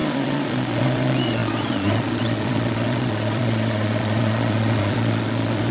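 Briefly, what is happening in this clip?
Turbocharged diesel engine of an International hot farm pulling tractor at full throttle under the load of the sled, its pitch wavering up and down.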